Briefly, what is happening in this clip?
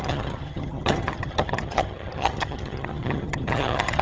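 Mountain bike ridden fast over wooden ramps and plywood track.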